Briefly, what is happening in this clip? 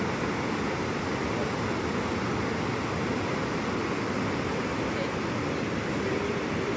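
The Rhine Falls rushing.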